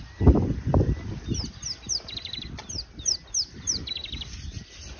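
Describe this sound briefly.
Young African elephant feeding close by.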